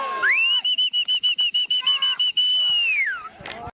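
A whistle blown in one long, high, fluttering trill that slides up at the start and slides down near the end, over children's cheering voices.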